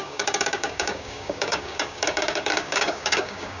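Rapid runs of light, slightly ringing clicks, several a second, in two bursts: one in the first second and a longer one from about one and a half seconds in to near the end.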